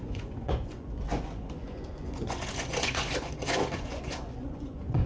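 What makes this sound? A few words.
card pack wrapper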